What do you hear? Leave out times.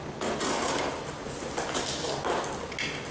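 A cardboard shipping box being handled on a glass tabletop: a utility knife slits the packing tape, and the box is slid and turned over. There are repeated knocks and scrapes throughout.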